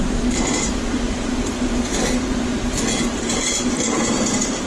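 A welded steel exhaust header collector being turned over on a workbench, with a few short scrapes and light clinks of metal, over a steady hum.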